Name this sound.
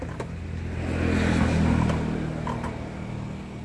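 vehicle engine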